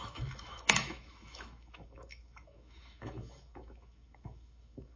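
A man chewing a mouthful of breakfast burrito close to the microphone: soft, irregular wet mouth clicks, with one sharper click about a second in. Near the end he sips from a plastic shaker bottle.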